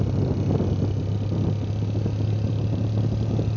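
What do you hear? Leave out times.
Moving road vehicle running steadily: a low engine drone with tyre and wind noise.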